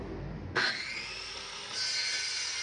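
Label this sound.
circular saw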